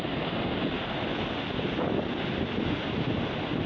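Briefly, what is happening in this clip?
Steady wind buffeting the microphone over the wash of surf on the shore.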